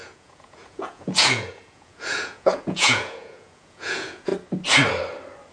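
A man sneezing three times in quick succession, each loud sneeze preceded by a sharp, gasping in-breath.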